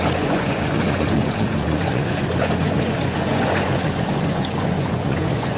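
Motorboat engine running steadily, a low even drone, with water and wind noise around it.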